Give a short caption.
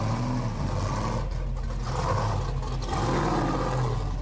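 A vehicle engine running steadily, a low hum with uneven noise layered above it.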